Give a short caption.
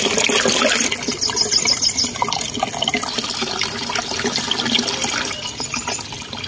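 Water splashing as leafy greens are washed under running water.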